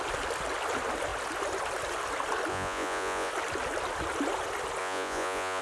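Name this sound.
stream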